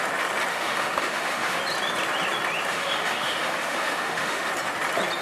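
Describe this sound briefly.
House sparrow chirping in three short runs of quick chirps over a steady background hiss.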